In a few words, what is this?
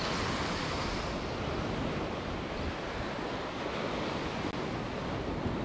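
surf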